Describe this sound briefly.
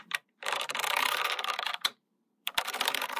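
Small magnetic balls clicking and snapping together, in quick runs of sharp clicks and short rattling clusters that cut off abruptly between brief silent gaps.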